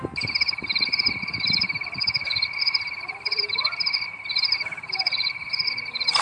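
Night-time chorus of crickets and frogs: a steady high trill with repeated paired chirps above it, about two a second, coming in about half a second in. A loud burst of broad noise cuts in just before the end.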